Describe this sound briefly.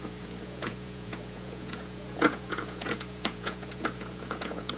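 Scattered small clicks and taps of hands handling antenna wire and a nut on a metal post of a plastic dipole centre insulator, as the wire is wrapped around the post and tightened down. A steady low hum runs underneath.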